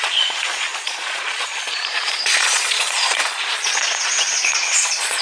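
Footsteps crunching and crackling on a dry, overgrown woodland track, with two louder sharp crackles past the middle, like twigs snapping underfoot. Faint bird chirps sound in the background.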